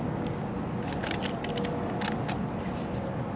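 Scattered light metallic clicks and scrapes of an adjustable wrench working the voltage selector switch on a water pump motor, turning it over from 230 to 115 volts.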